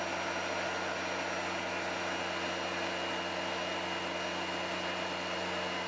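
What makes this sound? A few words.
sweeper engine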